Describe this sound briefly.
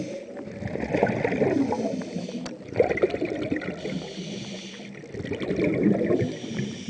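Scuba diver breathing through a regulator, picked up by an underwater camera close by.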